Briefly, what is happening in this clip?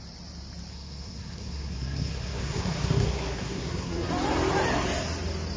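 Road traffic passing.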